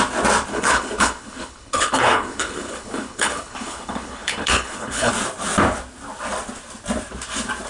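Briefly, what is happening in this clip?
A kitchen knife scrapes and slices through the packing tape on a cardboard shipping box in a long run of quick scratching strokes.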